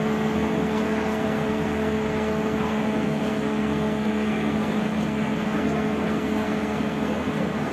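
Heavy crane's engine and hydraulics running steadily while it holds a derailed passenger coach aloft: a constant machine drone with a steady hum.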